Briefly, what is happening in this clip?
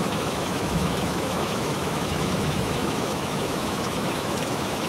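Steady rain falling, an even hiss of many drops with no let-up, added as a rain-sound track.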